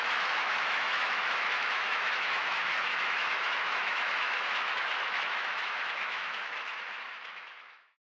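A large audience applauding, a steady dense clapping that thins out about six and a half seconds in and stops a little later.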